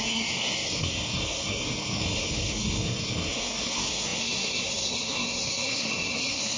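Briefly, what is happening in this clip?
Jet engine of a jet-powered truck running with its exhaust aimed at a car: a steady roar under a high turbine whine that climbs slowly in pitch.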